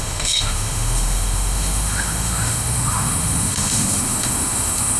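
Carving knife cutting into a white-oak walking stick by hand: a short scrape about half a second in, then a few light clicks of the blade, over a low steady rumble.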